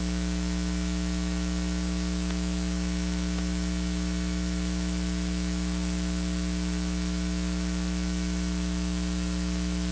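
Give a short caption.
Steady electrical mains hum with many overtones over a light hiss, with no other sound, from the soundtrack of an old film print.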